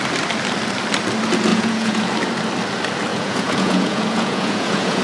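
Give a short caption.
HO-scale model trains running on the layout's track: a steady rolling hiss of metal wheels on the rails with a faint electric motor hum and occasional small clicks.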